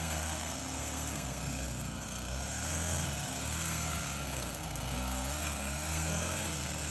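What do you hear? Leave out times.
String trimmer running steadily while it cuts grass, its motor pitch wavering slightly as the load changes.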